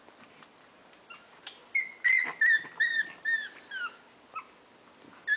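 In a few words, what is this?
puppy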